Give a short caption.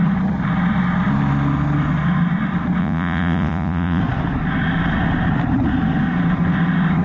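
Motorbike engine running under way, its pitch shifting up and down with the throttle.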